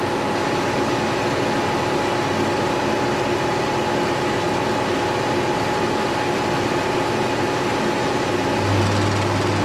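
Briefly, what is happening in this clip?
A 1943 Brown & Sharpe No. 2 Plain milling machine running under load, its horizontally swung head cutting the side of an aluminum block: a steady machine hum with several held tones over continuous cutting noise.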